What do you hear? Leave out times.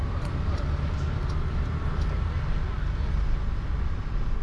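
Steady low road and engine rumble heard from inside a moving car.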